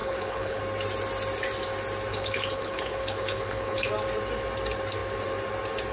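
Minced garlic sizzling in hot coconut oil in an aluminium wok, the sizzle starting about half a second in as the garlic goes in, with scattered small crackles and pops over a steady hum.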